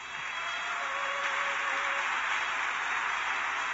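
Congregation applauding steadily, with a faint held note underneath.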